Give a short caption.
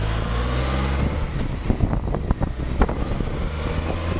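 BMW K1200R Sport's inline-four engine running at low revs as the motorcycle rides slowly, its pitch rising and falling several times with throttle and gear changes. Wind buffets the microphone throughout.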